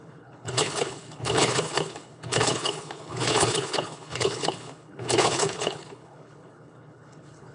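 Vintage black sewing machine stitching a ribbon onto a collar strap. It runs in several short bursts with brief pauses for about five seconds, then stops.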